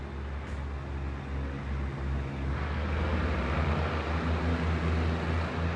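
Hitachi RHN diesel railcar running: a steady low engine hum with wheel-and-rail rushing noise that grows louder about two and a half seconds in.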